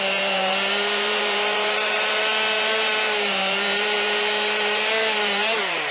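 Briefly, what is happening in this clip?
Stihl MS 261 C petrol chainsaw, a single-cylinder two-stroke, running at full throttle through one long cut in a big log, its pitch dipping and recovering a little as the chain loads up in the wood.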